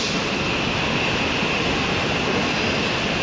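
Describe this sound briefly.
Induction melting furnace running during a tilt pour of molten metal.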